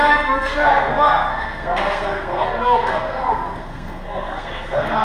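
Indistinct voices of several people talking and calling out at once, with a few short knocks.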